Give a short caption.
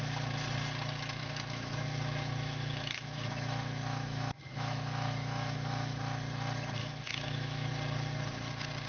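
Delta scroll saw running steadily, its blade reciprocating and cutting through thin plywood, now driven through a 3D-printed replacement for its failed plastic motor coupler.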